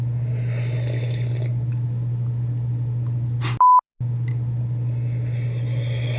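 Steady low electrical hum. About four seconds in it is broken by a short, loud, high single-pitch beep and a moment of dead silence.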